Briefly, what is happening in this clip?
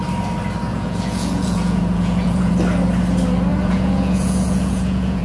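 Steady low mechanical hum.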